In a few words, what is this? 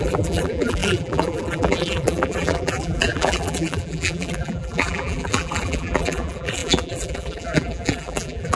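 pickleball paddle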